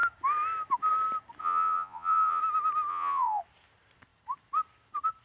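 A person whistling by mouth to call the dogs in. It starts with a rising note, breaks into a few short notes, then holds one long note that wavers and falls away, and ends with a few quick short chirps.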